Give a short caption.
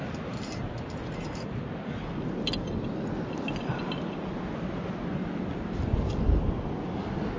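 Metal climbing gear (carabiners and quickdraws) clinking now and then as the climber moves up the rock, with a handful of sharp clinks over a steady low rush of movement and air on the microphone.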